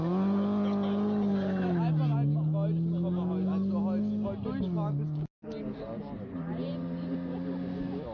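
BMW E30 rally car's engine accelerating away out of a corner, its pitch rising and falling through the gear changes. The sound cuts off abruptly about five seconds in, then another rally car's engine is heard approaching at a steadier pitch.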